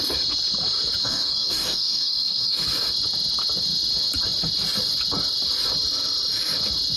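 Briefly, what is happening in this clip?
Steady high-pitched insect chorus. Over it come a few short knocks and smacks from eating by hand.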